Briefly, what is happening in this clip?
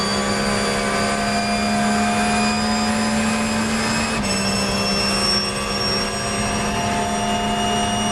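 Porsche 911 GT3 R's flat-six racing engine at full throttle, heard from inside the cockpit, its pitch climbing slowly as the car accelerates.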